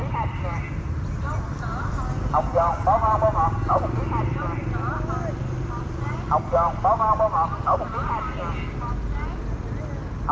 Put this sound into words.
Speech > Solo speech
Hồng Giòn Bao Ngon Bao Ngọt Mỗi 1 Ký 20 Ngàn
Man sell hồng say 'Hồng giòn bao ngon, bao ngọt, mỗi 1 ký 20 ngàn. Reoord use iPhone 7 Plus smart phone 2026.01.14 17:05
business, fruit, male, man, sell, viet, voice